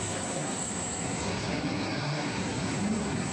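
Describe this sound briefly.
Machinery of an industrial biscuit production line running: a steady mechanical hum and hiss with a thin high-pitched whine.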